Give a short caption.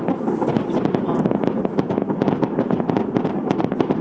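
Aerial fireworks shells bursting one after another in a dense, unbroken run of bangs and crackles.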